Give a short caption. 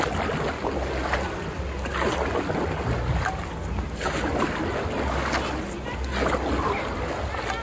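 Dragon boat paddle strokes in a swimming pool.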